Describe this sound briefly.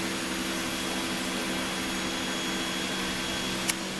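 Steady whir of the cone calorimeter's air-handling system (exhaust blower and gas-sampling pump) running, with a low hum.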